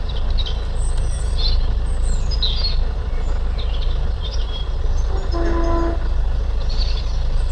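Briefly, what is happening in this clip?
Small birds chirping and singing at intervals over a steady low rumble of outdoor background noise.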